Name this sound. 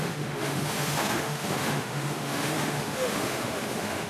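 boat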